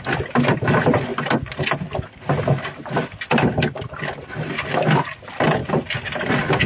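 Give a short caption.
Collapsible netted crab traps hauled hand over hand out of the water over the side of a small boat: irregular splashes and water streaming off the netting, mixed with knocks and clatter as the traps come over the gunwale.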